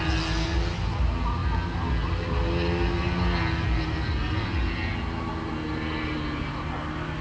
Silverstone Circuit, Towcester, UK - british motorcycle grand prix 2019 ... moto grand prix ... fp2 ...
british motorcycle grand prix 2019 ... moto grand prix ... free practice two ... maggotts ... lavalier mics clipped to bag ... background noise ...
August 2019